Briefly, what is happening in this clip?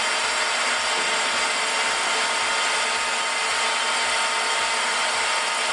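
Metal lathe running and cutting, its tool fed by hand across the head of a bolt to turn it into a taper: a steady, even machining sound with a constant tone through it.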